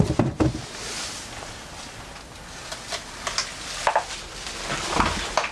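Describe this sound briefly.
Handling noise from objects in clutter being touched and moved: a string of rustles, knocks and short clatters.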